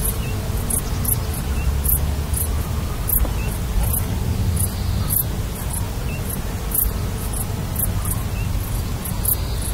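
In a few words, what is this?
insect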